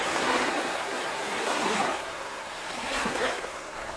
Klebark Wielki, Jezioro jesienne - waves on a lake 'Klebarskie'
Waves on a lake in a windy day of autumn.